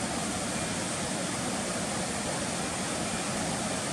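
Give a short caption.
Water rushing into a lock chamber as the lock fills, pouring through and over the gate and churning in the pool below. The rushing is loud and steady.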